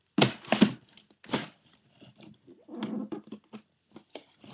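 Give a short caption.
Cardboard Air Jordan 11 shoebox being handled on a wooden table.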